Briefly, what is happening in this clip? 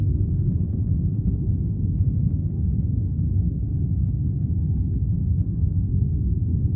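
Cabin noise of an Airbus A330-300 taking off and climbing out: the steady low rumble of the jet engines at takeoff thrust.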